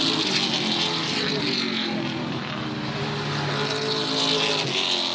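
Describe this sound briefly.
Racing pickup trucks' engines running at speed around an oval track, several engines sounding at once and shifting in pitch as the pack goes by.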